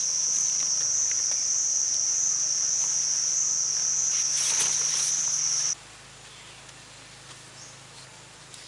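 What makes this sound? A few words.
insect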